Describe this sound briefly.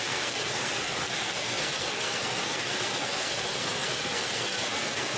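Steady rushing of flowing water, an even hiss that holds its level throughout.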